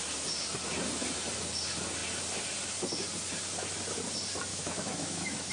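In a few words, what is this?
steam locomotive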